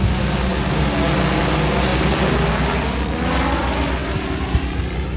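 DJI Agras T10 crop-spraying drone flying overhead, its four rotors giving a steady droning hum with a rush of air. The tone sweeps as it passes, and the sound fades a little near the end as it moves off.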